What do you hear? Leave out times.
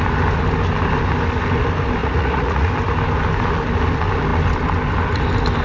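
Steady running noise of a Rawbike electric bike on the move: a constant hum with tyre and ride noise, unchanging throughout.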